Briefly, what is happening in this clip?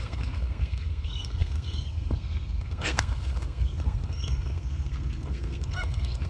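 Ducks quacking among other birds' short calls, over a steady low wind rumble on the microphone.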